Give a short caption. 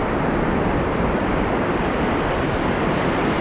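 Ocean surf washing steadily.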